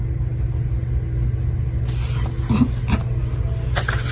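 Steady low background rumble, with faint rustling and handling of a coloring book in the second half.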